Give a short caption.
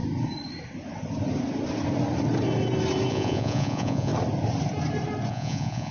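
Steady street traffic noise, vehicle engines running, with faint voices mixed in.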